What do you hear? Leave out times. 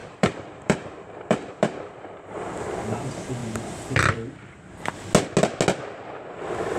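Magnus Desert Rose 25-shot consumer fireworks cake firing: a long, irregular series of sharp pops and bangs as the tubes launch their shots and the shells burst, often two or three in quick succession.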